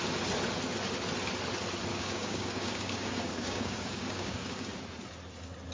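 A truck-mounted concrete pump running, with concrete pouring from the delivery hose into the column formwork: a steady rushing noise over a low engine hum, easing off about five seconds in.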